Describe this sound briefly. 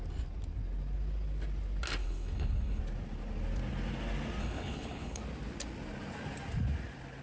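Light clicks and taps of a plastic pry tool and a phone battery being handled on a wooden table.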